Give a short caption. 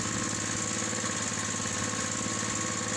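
Small engine running steadily at a constant speed.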